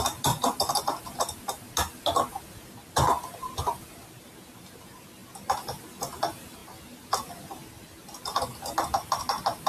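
Computer keyboard keys clicking in irregular bursts of typing with pauses between, the densest runs near the start and near the end.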